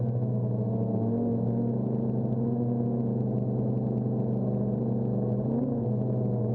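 DJI Phantom quadcopter's motors and propellers droning steadily, the pitch wavering slightly as the motors adjust in flight.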